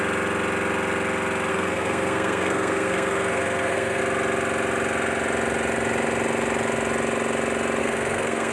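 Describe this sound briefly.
Handheld electric heat gun running continuously, its fan motor giving a steady, unchanging hum as it blows hot air.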